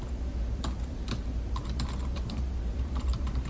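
Computer keyboard being typed on: irregular runs of keystroke clicks with short pauses between them, over a steady low hum.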